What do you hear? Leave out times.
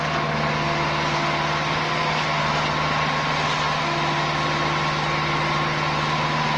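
Heavy vehicle or machinery engine running steadily, a constant hum with a humming drone.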